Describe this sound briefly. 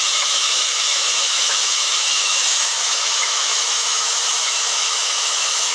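Large vertical band saw ripping a thick hardwood plank: a loud, steady hiss of the running blade cutting through the wood, unbroken throughout.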